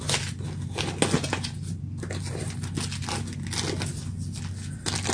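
Plastic mailing package being torn open and handled: a run of irregular crinkles and crackles, growing louder near the end.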